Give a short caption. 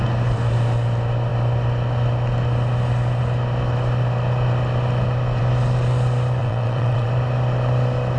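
Suzuki GSX-R600 inline-four engine running steadily under way.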